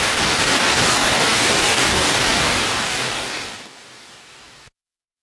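Steady hiss of white noise from the demo's soundtrack, the tail of an explosion effect, fading out about three and a half seconds in to silence. Faint rapid clicks start up near the end.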